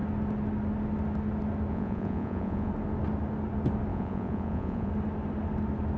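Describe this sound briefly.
Steady cabin noise of a 2005 Ford Explorer Sport Trac cruising at highway speed: engine and tyre noise on wet pavement, with a steady low drone and a few faint ticks.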